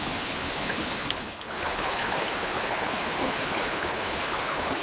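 Steady rushing of a river flowing fast in high water, with a brief dip about one and a half seconds in.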